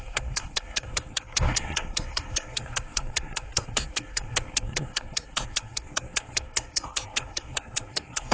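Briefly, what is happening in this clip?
Fireworks.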